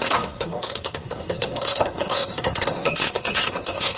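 Metal exhaust parts and hardware clinking as a replacement muffler is handled and fitted up under the van with a new exhaust gasket: many short, irregular metallic clicks.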